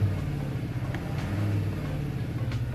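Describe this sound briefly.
Isuzu 10PD V10 diesel engine of a CXZ810 truck running steadily, heard from inside the cab.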